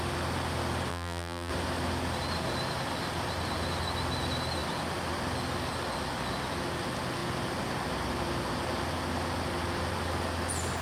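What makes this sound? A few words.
diesel train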